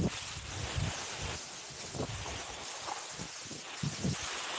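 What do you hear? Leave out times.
Snowboard base and edges sliding over packed snow, a steady hissing scrape, with wind buffeting the microphone in irregular low gusts.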